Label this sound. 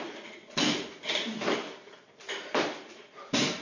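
barbell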